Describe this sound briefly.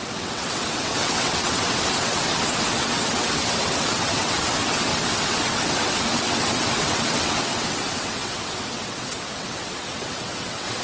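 Rushing water of river rapids and a waterfall, a steady, even wash of noise.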